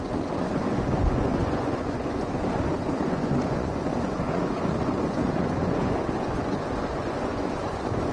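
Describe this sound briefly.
Heavy thunderstorm rain pouring steadily onto an umbrella and the flooded street.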